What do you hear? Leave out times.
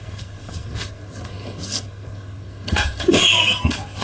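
A steady low hum with faint ticks.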